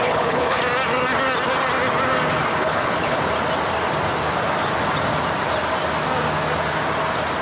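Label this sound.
bee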